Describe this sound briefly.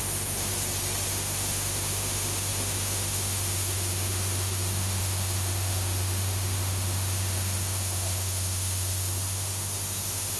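Tractor engine running steadily, driving an 8-foot three-point rotary broom, with a steady hiss of the spinning bristles sweeping concrete.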